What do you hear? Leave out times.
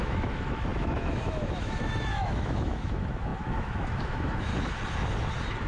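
Wind rushing over the microphone of a bicycle-mounted action camera at race speed, mixed with tyre and road noise from the pack of racing bicycles. A steady high hum runs underneath.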